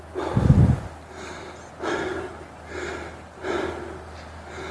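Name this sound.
breathing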